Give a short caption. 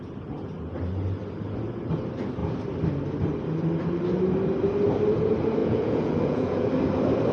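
Underground train accelerating: its motor whine rises steadily in pitch over a growing rumble, with wheel clatter on the rails.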